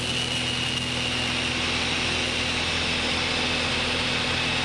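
Aerobatic stunt plane's piston engine and propeller running hard, heard from inside the cockpit: a steady low drone with a high whine over it that falls slightly in pitch.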